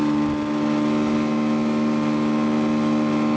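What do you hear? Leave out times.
Motorboat engine running at a steady, unchanging speed while towing a tube, with the rush of water and wake underneath.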